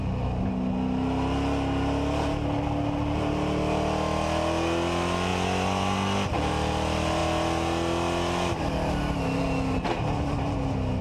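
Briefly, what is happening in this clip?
NASCAR Whelen Euro Series race car's V8 engine at racing speed, heard from inside the cockpit. It climbs in pitch under full throttle, with several sharp drops as the driver shifts gear or lifts off for corners.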